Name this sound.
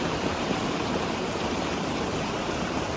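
creek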